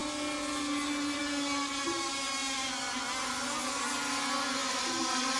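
Several radio-controlled racing boats running at speed on the course: a steady, buzzing engine drone made of several overlapping tones whose pitch wavers slightly as the boats run.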